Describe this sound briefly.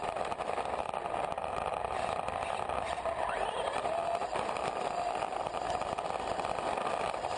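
RC car's motor whining and its tyres grinding over rough, gritty pavement, heard from on board, the whine wavering up and down with speed.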